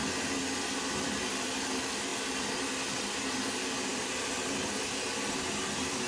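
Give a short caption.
Vapor blasting gun spraying a water-and-media slurry with compressed air: a steady, loud hiss with a steady hum beneath it.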